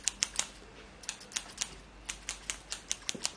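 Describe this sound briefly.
Scissors snipping rapidly close to the microphone.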